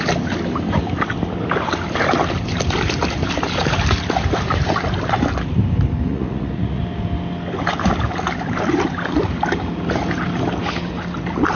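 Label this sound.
water splashing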